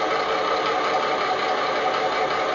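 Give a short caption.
Model Class 29 diesel locomotive's DCC sound decoder playing the diesel engine idling steadily through the model's small speaker.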